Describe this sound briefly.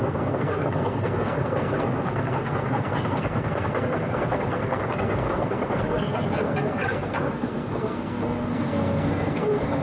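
Hydraulic excavator working fill soil: its diesel engine running steadily, with frequent short metallic clanks and knocks from the machine.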